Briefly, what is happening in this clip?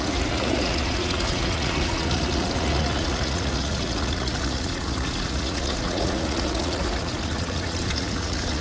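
Shallow seawater lapping and trickling among rocks in a tide pool: a steady watery wash.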